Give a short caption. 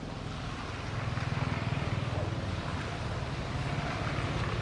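A motor vehicle running past.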